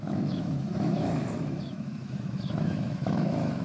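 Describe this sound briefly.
Yamaha XVS1300 V-twin running through a modified exhaust whose internals have been partly removed inside the original casing, giving a deep, throaty note.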